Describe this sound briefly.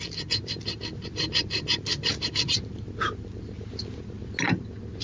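Wire being twisted and scraped onto a metal pole with pliers.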